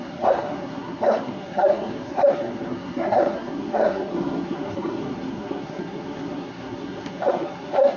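A dog barking repeatedly in short, sharp barks, about seven in quick succession, then a pause of a few seconds before the barking starts again near the end.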